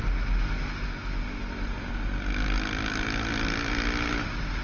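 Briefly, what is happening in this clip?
Sport quad (ATV) engine running hard under way, its note climbing again and again and dropping back as the throttle is worked and the gears change.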